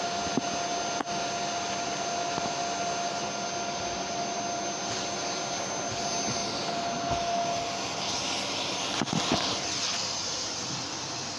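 Vacuum cleaner running steadily with a high whine, with a few sharp knocks: two about half a second and half a second in, and more around eight and a half seconds in.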